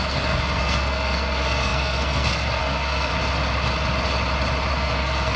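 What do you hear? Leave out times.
John Deere 4055 tractor's six-cylinder turbo diesel running steadily under load, pulling a New Holland round baler along the windrow with the baler's mechanism working.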